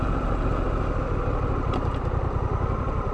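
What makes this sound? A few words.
motorcycle engine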